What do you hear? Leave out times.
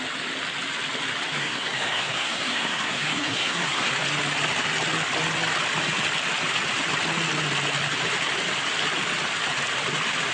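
Shallow stream water rushing and splashing over rocks in a small cascade: a steady, even noise.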